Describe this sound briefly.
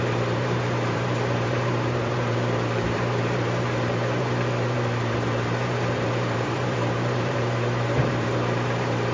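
Film projector running: a steady motor and fan hum over hiss.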